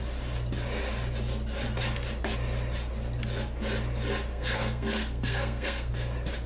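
Paintbrush bristles rubbing oil paint across a wooden beehive box in repeated quick strokes, a few a second and busiest in the middle. A low hum that pulses on and off runs underneath.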